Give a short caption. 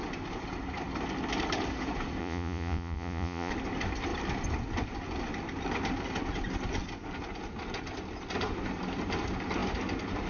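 Caterpillar 320D excavator's diesel engine running, with the steel tracks clanking and rattling over stony ground as the machine travels.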